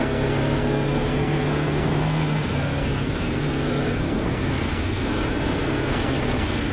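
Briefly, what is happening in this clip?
Kawasaki KLE500's parallel-twin engine running as the bike is ridden along a dirt track, with tyre and wind noise.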